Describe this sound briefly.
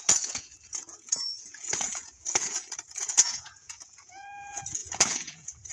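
Steel longswords clashing against each other and against plate armour in a sparring bout: a rapid, irregular series of sharp metallic clanks, with the armour plates and mail jingling between strikes.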